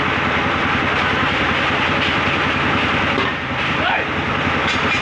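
Heavy rain pouring steadily onto wet pavement, with an engine running in a low steady rhythm underneath. A few sharp hammer strikes ring out as a truck tyre's bead is beaten loose with a sledgehammer.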